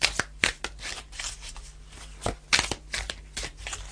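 A deck of oracle cards being shuffled by hand: a run of irregular crisp snaps and rustles as the cards slap together.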